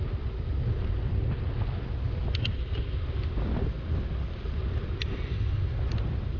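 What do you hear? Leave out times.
Wind rushing over a GoPro's microphone on a moving bicycle, a steady low rumble.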